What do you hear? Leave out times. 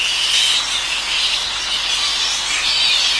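Colony of Tonga flying foxes (Pacific flying foxes, Pteropus tonganus) calling at close to medium range.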